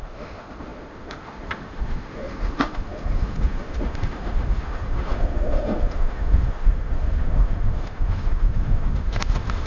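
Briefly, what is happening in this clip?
Wind buffeting the microphone: a loud, uneven low rumble that rises and falls throughout, with faint voices in the background.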